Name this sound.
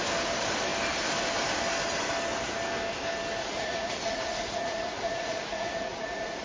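freight train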